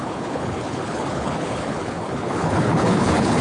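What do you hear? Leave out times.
Ocean swell washing and breaking against the rocks below the ledge, with wind buffeting the microphone.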